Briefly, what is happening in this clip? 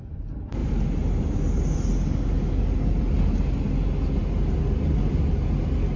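Road and engine noise inside a small car driving on a wet road.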